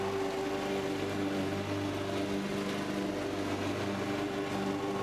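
Walk-behind petrol lawn mower engine running steadily at a constant speed, an even hum that does not change.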